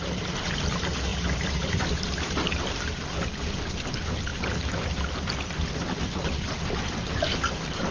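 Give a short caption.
Water from the long metal spout of a watering can pouring and trickling onto potting soil in seeded pots, with two brief pauses.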